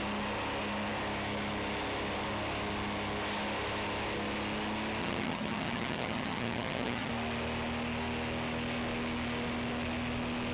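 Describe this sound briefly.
Ultralight trike's engine and pusher propeller running loudly while taxiing.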